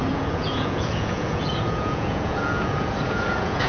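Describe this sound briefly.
Steady low rumble of engines and road traffic, with a few sharp clicks and knocks.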